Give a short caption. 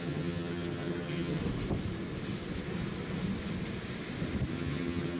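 Hurricane wind gusting with heavy rain: a dense rushing noise, heaviest at the low end.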